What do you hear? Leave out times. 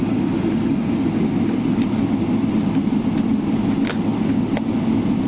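Steady cabin noise inside a Boeing 777-300ER taxiing after landing: a low, even drone from the idling engines and air system, with a couple of faint ticks.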